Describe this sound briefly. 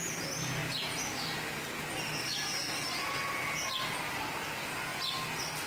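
Small birds chirping.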